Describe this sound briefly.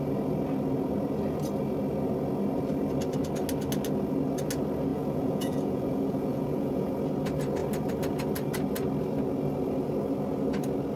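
Steady, loud drone of a running forge in a blacksmith's shop.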